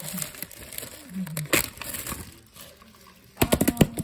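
Plastic candy wrappers crinkling as they are handled, with a sharp click a little under two seconds in and a quick run of sharp clicks and knocks near the end.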